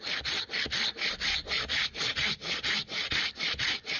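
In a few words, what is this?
rasping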